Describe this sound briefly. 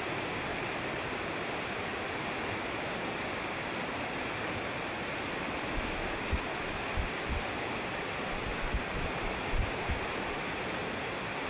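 Mountain stream rushing over rocks in whitewater rapids: a steady, dense rush of water.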